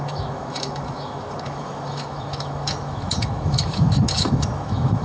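Metal pedal-box parts being handled: a scatter of light clicks and taps, sparse at first and busiest about three to four and a half seconds in, over a faint low steady hum.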